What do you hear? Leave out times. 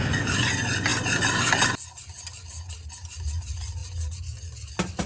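A wire whisk stirring a thickening paprika roux-and-stock sauce in a steel pan, a rapid scratchy whisking over the simmering sauce.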